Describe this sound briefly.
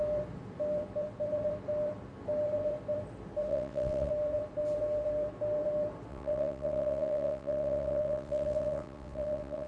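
Morse code sidetone: a single steady tone keyed in dots and dashes without a break, from a transceiver sending CW through an HF linear amplifier under a full-power transmit test.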